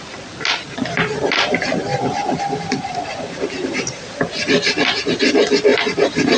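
Oil pastel scratching over card paper in quick, short back-and-forth strokes, growing busier from about four and a half seconds in; a few sharp taps a second or two in.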